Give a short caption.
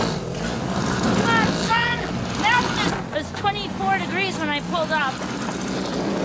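Small-engine snowblower running steadily.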